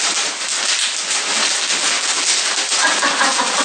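Clear plastic packaging crinkling and crackling as it is handled around an office chair armrest. A woman's voice joins in about three seconds in.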